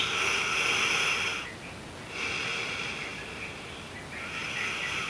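A sleeping person breathing slowly and softly, three breathy hisses about two seconds apart.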